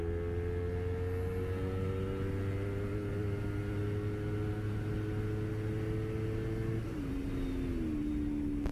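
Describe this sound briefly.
Honda CBR250RR's parallel-twin engine pulling at high speed in fourth gear, its note rising slowly and steadily.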